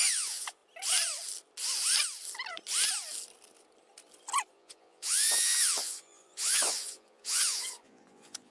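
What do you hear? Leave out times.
Corded 500 W electric impact drill boring small holes through a thin plastic bottle in many short bursts. The motor's pitch rises as each burst is triggered and falls away between holes.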